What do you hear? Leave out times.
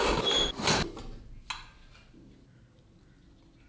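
Pressure cooker pot and lid handled with a few sharp metal clanks and knocks.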